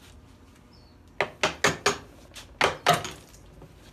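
Six sharp hammer knocks against a stuck pump seal plate, four quick ones then two more after a short pause, to knock it loose from the motor.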